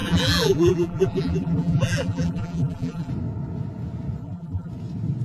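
Women sobbing and gasping, in short broken bursts of voice, with a louder falling wail near the end, over a low steady rumble.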